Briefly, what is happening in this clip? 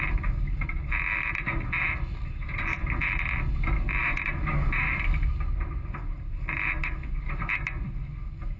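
Wind buffeting the microphone and water rushing and splashing along the hulls of a sailing catamaran under way, rising and falling unevenly with the gusts and waves.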